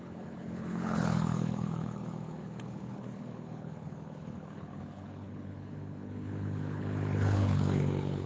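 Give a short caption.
Motorcycle engines running on the road close by. The engine sound swells early.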